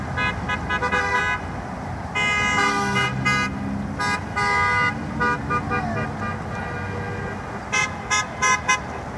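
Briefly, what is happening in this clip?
Many car horns honking over and over, short toots and longer blasts overlapping, over the steady noise of road traffic.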